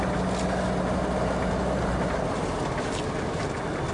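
Peugeot 505 GR estate's carburettor petrol engine running steadily while driving, with road noise, heard from inside the cabin. The engine drone fades about two and a half seconds in, leaving mostly road noise.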